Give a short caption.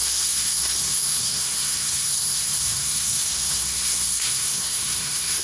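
Minced garlic and ground meat sizzling in a hot stainless wok as they are stir-fried with a silicone spatula.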